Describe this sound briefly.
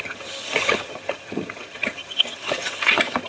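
Light clicks and rustling of hands unhooking a small, just-caught European perch.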